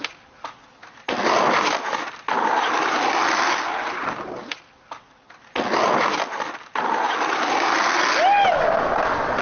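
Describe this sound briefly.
Skateboard wheels rolling on concrete, broken by repeated sharp clacks and slams of the board striking the ground during tricks and a fall. Voices call out now and then.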